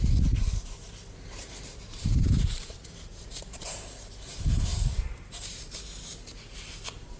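Fingers rubbing and flexing a suede wedge sandal, lifting its unglued sole piece, making a soft scratchy rustle, with three dull low thumps from the handling.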